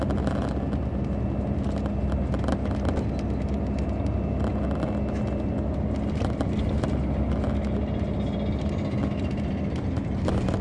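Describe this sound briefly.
The Detroit Diesel Series 60 inline-six of an MCI D4000 coach, heard from the rear of the bus while it drives.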